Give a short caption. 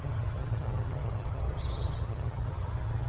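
Small birds calling faintly: scattered short high chirps, a quick trill and a few falling notes, over a low steady rumble.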